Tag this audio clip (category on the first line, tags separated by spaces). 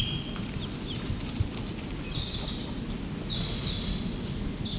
Soundscapes > Nature
weather-data field-recording data-to-sound natural-soundscape phenological-recording Dendrophone modified-soundscape nature artistic-intervention raspberry-pi soundscape sound-installation alice-holt-forest